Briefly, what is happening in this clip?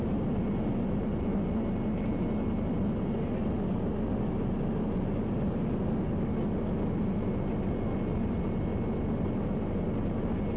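Steady, loud drone of an aircraft's engines heard from inside the cabin, with a strong low hum and a faint thin whine above it.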